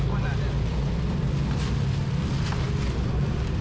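Busy outdoor market background: a steady low rumble with faint crowd voices and a few light clicks.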